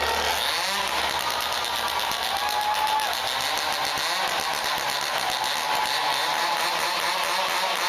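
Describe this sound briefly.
A two-stroke chainsaw played as an instrument on stage, running loud and revved up and down so its pitch rises and falls, heard through the concert sound.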